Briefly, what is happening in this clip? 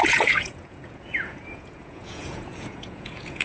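Wet mud and shallow water squelching, sloshing and splashing in irregular bursts, the sound of digging or groping through pond mud.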